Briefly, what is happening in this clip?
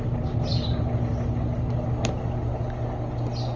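Electrolux Essential Care 11 kg top-load washing machine spinning its basket.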